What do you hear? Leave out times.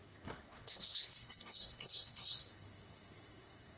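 Female kolibri wulung, a sunbird, calling.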